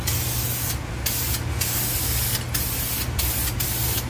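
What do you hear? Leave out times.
Aerosol spray can of enamel primer hissing in many short bursts with brief breaks between them. A steady low hum runs underneath.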